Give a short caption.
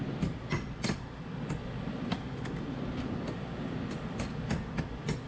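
Scattered metal clinks and knocks as parts of a Follett ice machine's auger assembly are handled and fitted onto the auger shaft, over a steady low machine hum.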